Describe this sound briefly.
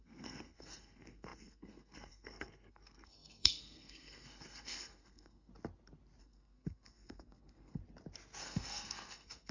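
Small handling noises: light clicks, taps and scrapes of fingers and metal forceps on a tiny plastic N gauge tram bogie.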